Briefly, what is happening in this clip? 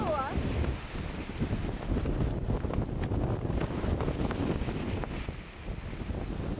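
Wind buffeting the microphone in gusts over the rush and splash of sea water around a yacht sailing fast through choppy open sea.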